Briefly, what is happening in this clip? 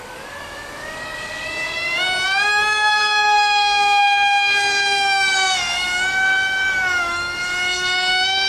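Z84 RC flying wing's electric motor and propeller whining in flight.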